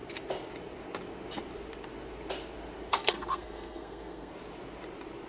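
Light clicks and taps of a Nokia TA-1114 phone's circuit board and LCD module being handled on a workbench, with a cluster of three sharper clicks about three seconds in, over a faint steady hum.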